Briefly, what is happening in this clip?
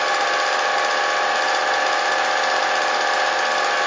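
Film projector running: a steady mechanical whir of its motor and mechanism.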